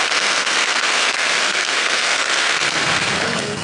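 A large audience applauding, many fine claps blending into a steady wash that thins toward the end.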